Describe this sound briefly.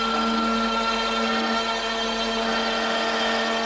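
Router spindle on a homemade CNC machine running steadily while its bit cuts a groove in plywood: a steady motor whine over the noise of the cut.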